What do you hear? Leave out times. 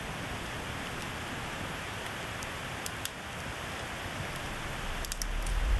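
Small campfire of sticks catching and burning.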